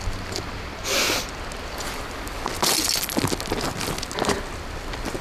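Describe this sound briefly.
Footsteps crunching on loose stones and rubble: a few scattered crunches and cracks.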